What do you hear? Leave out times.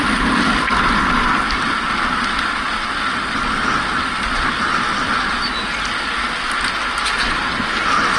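Steady road and wind noise from a bicycle riding along a paved street: tyres on the asphalt and air rushing past the camera's microphone, with no sudden events.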